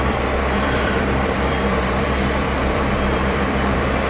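Pen drawing lines on a sheet of paper, its tip faintly scratching, over a steady low hum.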